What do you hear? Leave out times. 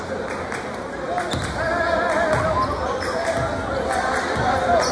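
Basketball dribbled on a hardwood gym floor.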